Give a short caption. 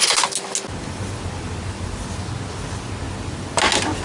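Plastic parts and mechanism of a Brother MFC-J425W inkjet printer being handled and fitted back together: irregular clicks, knocks and rattles.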